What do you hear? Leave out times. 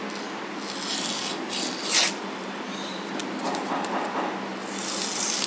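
Rubbing and scraping handling noises in irregular bursts over a steady hiss.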